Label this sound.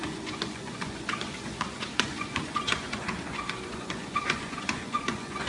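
dog claws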